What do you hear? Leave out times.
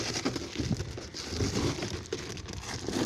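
Cardboard shipping box being torn open by hand: flaps and packing tape ripping, with irregular crackling and rustling of cardboard and paper.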